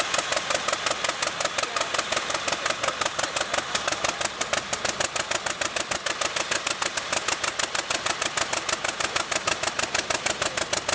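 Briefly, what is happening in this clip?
1949 John Deere BW tractor's two-cylinder engine being started.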